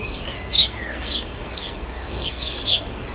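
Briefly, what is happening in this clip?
Small birds chirping faintly: many short, irregular calls, with a few thin whistled notes, over quiet outdoor hiss.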